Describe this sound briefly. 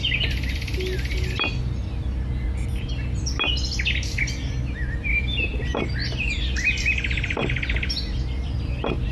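A small hand trowel scrapes through damp sand in several strokes.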